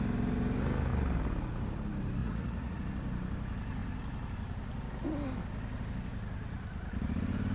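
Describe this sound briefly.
Motorcycle engine idling with a steady low rumble that swells louder several times, over the even rush of a shallow stream.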